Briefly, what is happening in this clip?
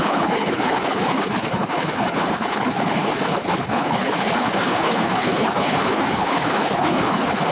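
Steady wind rushing over the microphone of a moving Honda PCX 125 scooter, with the scooter's running and road noise underneath.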